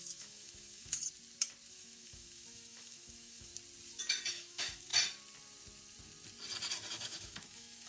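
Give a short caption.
Scrambled eggs, ham and vegetables sizzling in a frying pan while a spatula stirs and turns them.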